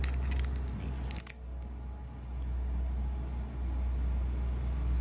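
Crinkling and light clicks of clear plastic amulet sleeves being handled in the first second and a half, over a steady low hum.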